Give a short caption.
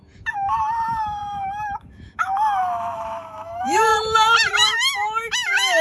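Small dog howling in long, drawn-out, wavering notes.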